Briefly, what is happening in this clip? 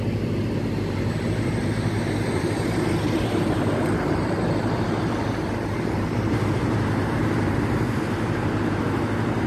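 Boeing 787 jet airliner on final approach.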